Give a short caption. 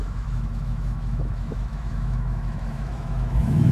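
1978 Chevrolet C10 pickup's engine heard from inside the cab as the truck pulls away and drives along.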